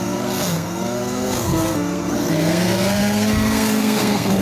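Stihl FS 55 two-stroke string trimmer running at high revs while cutting tall grass and weeds. The engine note dips and rises again several times.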